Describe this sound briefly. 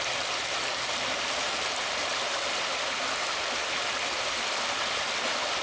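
Shallow river running over rocks and gravel.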